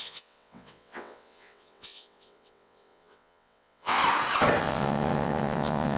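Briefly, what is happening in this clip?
A few faint clicks.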